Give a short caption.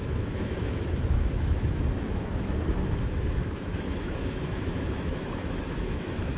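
Steady, low, rumbling wind noise buffeting the microphone outdoors.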